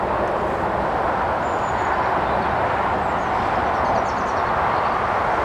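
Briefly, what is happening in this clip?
Steady roar of road traffic crossing the bridge overhead, with short high bird chirps now and then.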